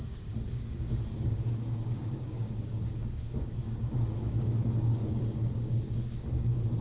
Yuli Township, Hualien County - under the railroad tracks
under the railroad tracks
Hualien County, Taiwan